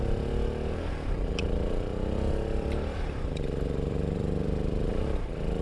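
A small engine running steadily in the background, its pitch wavering up and down every couple of seconds, with two faint clicks about a second and a half and three and a half seconds in.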